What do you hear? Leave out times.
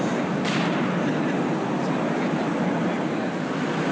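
Steady background of indistinct voices and hall noise.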